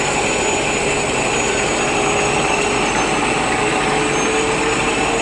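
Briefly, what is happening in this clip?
Steady machine noise of a running stretch film production line.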